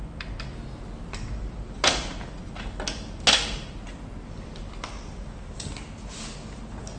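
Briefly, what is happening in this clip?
Light clicks and knocks of plastic and metal as a Makita 18V cordless band saw, with its blade covers open, is handled and turned over. A few separate knocks come.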